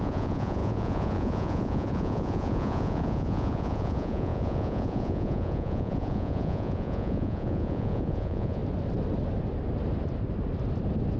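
Steady road and wind noise from a car driving at speed, with wind rushing over the microphone. The upper hiss thins out near the end.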